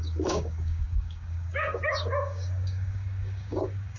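A dog whining softly in a few short, high, pitched notes about two seconds in. A single sharp knock about half a second in is the loudest sound.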